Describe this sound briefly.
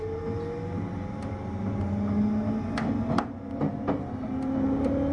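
Running sound inside a chopper-controlled JR 201 series electric train car, heard from the motored car: traction motor whine climbing steadily in pitch as the train picks up speed, over a steady rumble that grows louder.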